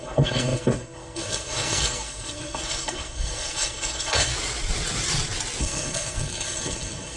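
Light handling sounds: a few soft knocks in the first couple of seconds, a single sharper click or tap about four and a half seconds in, and faint rustling between them, like small objects being picked up and set down.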